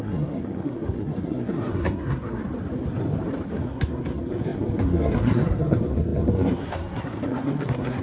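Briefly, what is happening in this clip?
Small rail cart (Battambang lory) running along the track: a steady rumble and clatter of wheels on rails, with sharp clicks over the rail joints.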